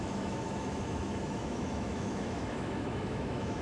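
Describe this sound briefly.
E5 series Shinkansen pulling slowly out past the platform: a steady, even rumble with a faint low hum running through it.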